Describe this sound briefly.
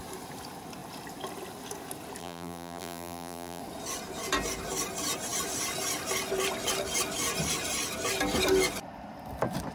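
Camp cooking sounds. First a steady pouring of liquid into a plastic measuring cup.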